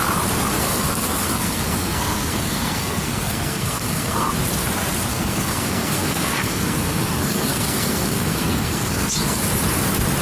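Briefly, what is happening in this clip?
A few short, high bird chirps over a steady outdoor hiss.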